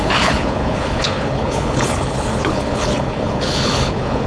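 Eating malatang: a metal spoon clicks twice against the soup bowl, with short bursts of slurping and stirring. A steady low hum runs underneath.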